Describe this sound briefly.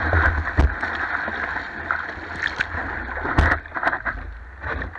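Ocean whitewash rushing and splashing over a surfboard and the action camera mounted on its nose, with sharp knocks of water and knocks against the board.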